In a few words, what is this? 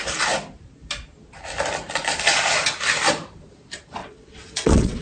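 float on render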